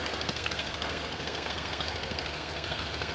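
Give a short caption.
Steady low background noise of the venue with faint, indistinct voices and a few brief small sounds.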